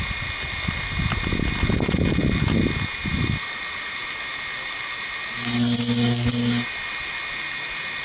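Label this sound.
wind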